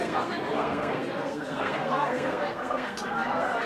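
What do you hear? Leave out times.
Indistinct chatter of a seated audience, many voices talking among themselves and overlapping at a steady level.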